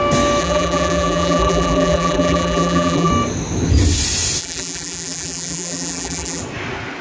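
Kyoto Subway 20 series train doors closing: a steady warning tone sounds for about four seconds, the doors shut with a thud, and a loud hiss of air follows for a couple of seconds.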